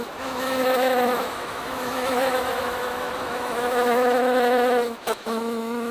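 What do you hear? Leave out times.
Honeybees buzzing in flight: a steady low hum that swells and fades as bees pass close, breaking off briefly several times.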